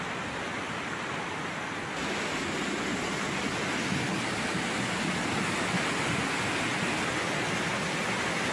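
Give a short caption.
A torrent of muddy floodwater rushing past, a dense, steady water noise.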